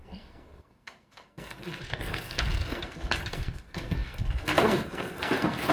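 Clinking and clattering of small hard objects on a bar table, starting about one and a half seconds in after a short lull.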